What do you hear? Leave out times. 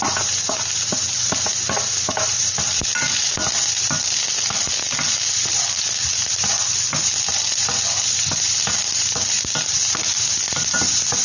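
Flour-dusted beef chunks frying in hot oil in a pan.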